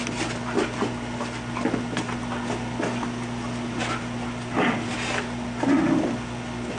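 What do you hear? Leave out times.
Dog playing with a golf ball on carpet: scattered soft knocks and scuffs of paws and ball.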